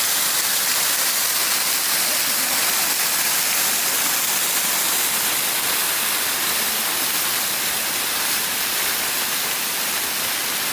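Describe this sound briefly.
Waterfall, a steady rush of falling water on rock.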